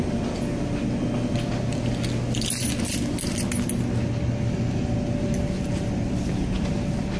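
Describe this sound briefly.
Steady low hum of several held tones.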